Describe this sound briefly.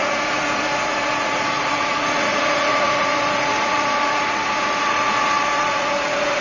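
Multi-spindle CNC router running a cutting job, its spindles whining while they cut grooves in a panel, over a steady rush of noise. The whine holds at a few steady pitches that fade in and out as the cut goes on.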